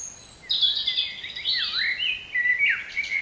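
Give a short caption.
Songbirds singing and chirping in several overlapping, busy phrases, in four spells with short quiet lulls between.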